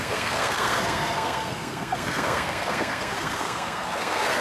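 Wind and small waves lapping, in a noisy wash that swells every second or two. Under it runs a faint steady whine from the twin electric motors of a Dynam PBY Catalina model seaplane in flight.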